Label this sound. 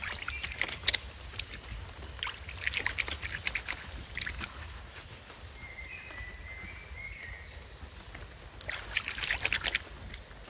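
water splashing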